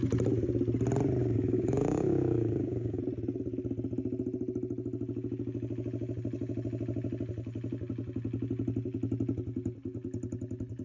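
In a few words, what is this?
motorcycle engine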